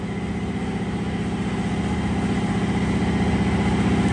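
A machine running steadily in the background, with a fast even pulse, slowly growing louder and cutting off abruptly at the end.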